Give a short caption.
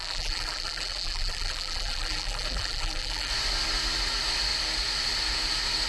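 Steady background hiss over a low, unsteady rumble.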